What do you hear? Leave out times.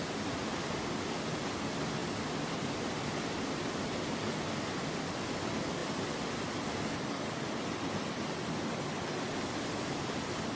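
Waterfall cascading and crashing onto rocks: a steady, even rush of falling water.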